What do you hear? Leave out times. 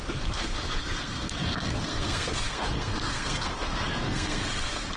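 Mountain bike riding fast down a rough dirt trail: wind buffets the handlebar-mounted camera's microphone over a steady low rumble of the tyres. Scattered clicks and knocks come through as the bike rattles over the bumps.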